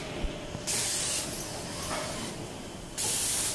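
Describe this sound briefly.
Automatic hardcover case-making machine running.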